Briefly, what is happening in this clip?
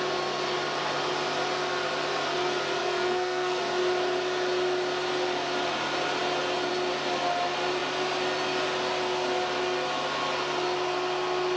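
Steady whir of an electric motor with a low hum, and a few held tones above it that shift slightly now and then.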